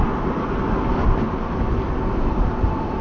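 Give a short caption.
Electric bike riding on wet pavement: wind rushing over the microphone and tyres hissing, with the hub motor's faint steady whine drifting slightly in pitch as speed changes under pedal assist.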